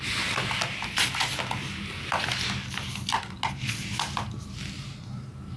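Crinkling and rustling of tissue paper, with a run of sharp clicks and ticks, from hands holding a tissue-wrapped chick and a feeding syringe. It starts about a quarter second in and dies away near five seconds, over a low steady hum.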